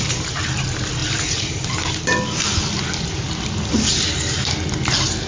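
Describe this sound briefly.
Black spatula stirring raw chicken pieces through frying masala in an aluminium kadhai.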